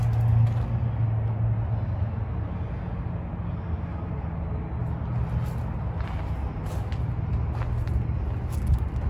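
A steady low mechanical rumble, with a few faint clicks in the second half.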